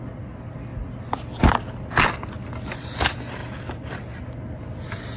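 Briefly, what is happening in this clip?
Plastic DVD cases being handled.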